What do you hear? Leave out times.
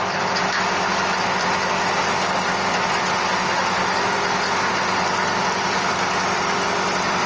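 Engine of a small amphibious dredging machine running steadily as it pushes through pond sludge, its pitch holding even throughout.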